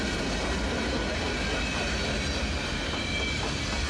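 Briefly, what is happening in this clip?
Freight train of open-top hopper cars rolling past close by: a steady heavy rumble with wheels clicking over the rail joints, and thin high squealing tones from the wheels above it.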